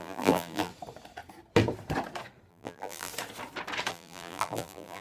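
A cardboard box and its cardboard insert being pulled apart and handled: irregular rustling and scraping with sharp clicks, and a short pause about halfway through.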